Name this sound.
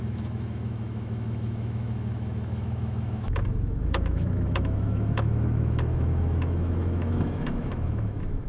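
pickup truck engine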